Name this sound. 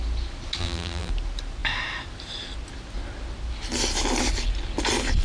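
slurping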